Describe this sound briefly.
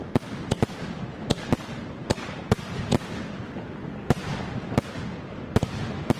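Fireworks display: a rapid, continuous run of sharp cracks and bangs from ground-fired comets and aerial shells.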